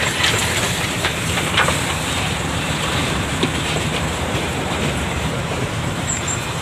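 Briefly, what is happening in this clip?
Six-wheel lorry running slowly, heard from inside the cab.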